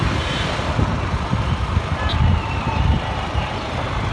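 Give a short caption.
Roadside street ambience with road traffic.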